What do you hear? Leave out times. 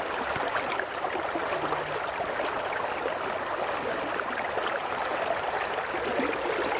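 Shallow stream running steadily, water rippling around the legs of a person standing in it.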